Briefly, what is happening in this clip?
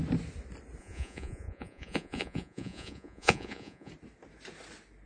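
Knocks and clinks from handling a metal chain-oil can on a table while filling a chainsaw's oil tank.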